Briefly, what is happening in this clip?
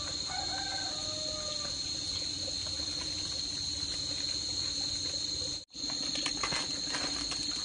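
A steady high-pitched insect drone.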